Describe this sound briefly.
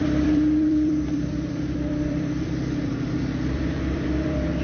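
Hydraulic excavator's diesel engine running steadily at working speed, a constant drone with a strong steady hum.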